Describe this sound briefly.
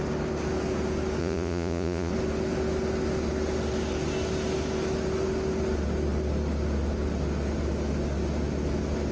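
3-ton pickup truck under way: steady engine and road noise with a low rumble.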